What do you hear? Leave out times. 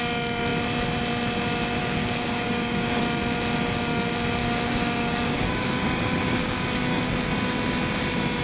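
Electric motor and propeller of an RC model plane, heard from a camera on board.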